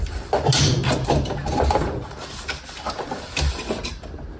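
Metal stovepipe trim collar and ring being handled and pressed around a chimney wall thimble: a sharp scrape of metal on metal about a second in, then light rubbing and scattered clicks that fade out near the end.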